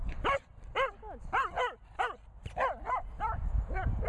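Cocker spaniel barking in a rapid series of about a dozen short barks, roughly three a second, each rising and falling in pitch.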